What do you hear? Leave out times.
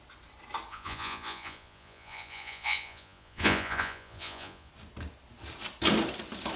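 Steel engine parts clinking and clattering as a camshaft with its sprocket and a timing chain are handled.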